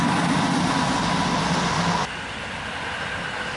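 A passing vehicle dying away, loud at first. It cuts off abruptly about one and a half seconds in and is followed by a quieter, steady background.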